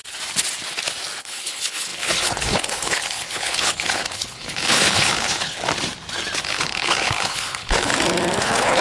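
Scraping and rustling friction noise with many small knocks as a rope is hauled taut over the ground and a stump. Near the end a pitched, strained cry rises steadily in pitch.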